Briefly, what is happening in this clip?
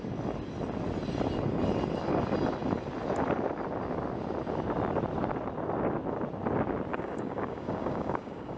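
Freight train of autorack cars rolling past: a steady rumble of steel wheels on rail, with constant rapid clacking and rattling from the cars.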